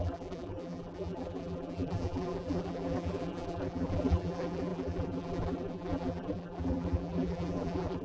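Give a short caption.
Engine of a farm vehicle running at a steady speed, with wind noise on the microphone.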